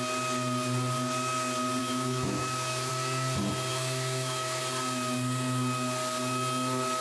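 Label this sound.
orbital sander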